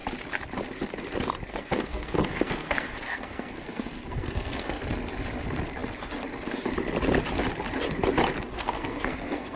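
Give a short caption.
Mountain bike rolling over sandstone slickrock: wind rumbling on the microphone and tyre noise that swell and fade, with scattered clicks and rattles from the bike.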